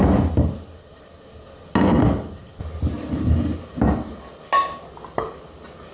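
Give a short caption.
Dishes knocking: a glass bowl and a ceramic plate clunk against each other and against a countertop as cooked rice is shaped in the bowl and turned out onto the plate. There are about eight sharp knocks.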